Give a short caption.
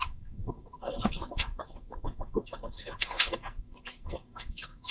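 Close-miked wet mouth sounds of someone eating soft cream cake from a spoon.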